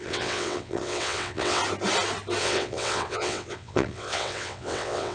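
Stick of chalk scraping on a blackboard in short repeated strokes, about two a second, as a drawing is filled in.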